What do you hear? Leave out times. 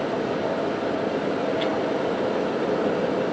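Passenger train running, heard from inside the compartment as a steady running noise.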